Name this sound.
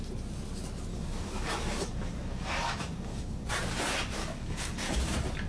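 packaging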